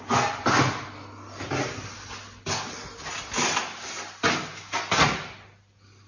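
Irregular knocks and thuds, about eight in six seconds, over a steady low hum.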